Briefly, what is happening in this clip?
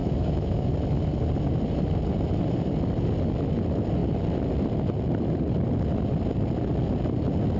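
Porsche 944 Turbo's turbocharged inline-four under way on track, against a heavy, steady rush of wind and road noise.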